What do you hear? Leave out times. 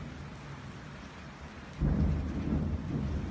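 Heavy rain mixed with hail pelting down onto a tiled patio and garden soil, a dense wash of fine ticks.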